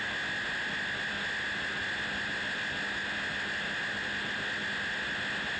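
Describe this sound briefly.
Onboard sound of a Dallara-Volkswagen Formula 3 racing car's engine held at high revs at full throttle.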